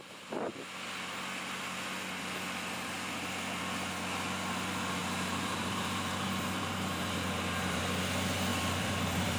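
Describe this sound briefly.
Fendt 936 Vario tractor's diesel engine working hard under load, pulling a six-furrow Lemken Juwel 8 reversible mounted plough through the soil.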